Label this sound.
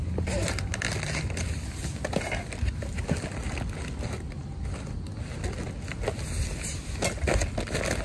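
crinkling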